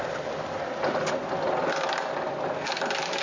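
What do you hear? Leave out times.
A small motor-driven machine runs with a steady hum, with bursts of scraping and many scattered sharp clicks and knocks.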